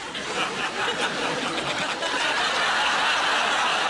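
Audience laughter building to its loudest about three seconds in.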